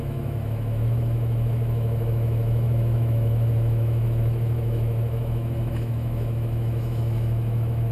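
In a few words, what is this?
car engine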